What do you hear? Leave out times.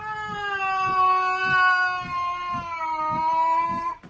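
A cat yowling.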